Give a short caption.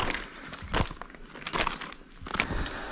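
A hiker's footsteps on a rough trail.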